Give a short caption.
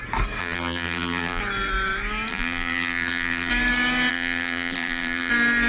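Snowmobile engine heard close from the rider's own sled.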